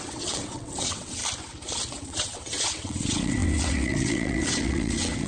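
Wet splashes and slaps of hands scooping mud and water in a shallow muddy pond, about two a second. About two and a half seconds in, a steady low motor hum starts up behind them.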